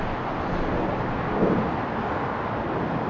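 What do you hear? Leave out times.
Steady city traffic noise of passing cars.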